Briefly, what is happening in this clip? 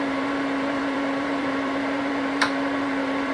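Cooling fan of an HP 6002A bench power supply running steadily with a constant hum and light hiss. It is working normally after its repair, sounding like a fan rather than the terrible noise it made when faulty.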